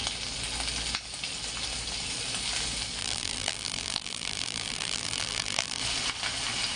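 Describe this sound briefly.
Chopped chicken liver and gizzards frying in oil in a pan: a steady sizzle that grows gradually louder, stirred with a spatula, with a few light clicks.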